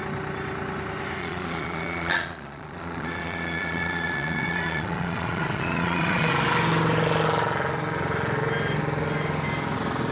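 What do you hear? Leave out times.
Guardrail post-ramming machine: its engine runs steadily.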